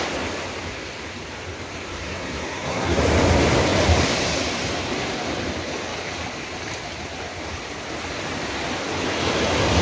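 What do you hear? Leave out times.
Small waves breaking and washing up a sandy beach.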